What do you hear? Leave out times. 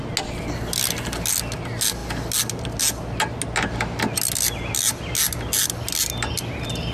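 Hand ratchet with a 13 mm socket clicking in quick runs as it loosens the bolt on the AC line fitting at the condenser.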